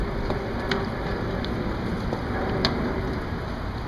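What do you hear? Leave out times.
Steady rushing background noise with a low rumble, like wind buffeting the microphone, with a few faint clicks.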